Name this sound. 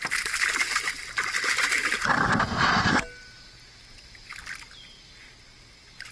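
fish splashing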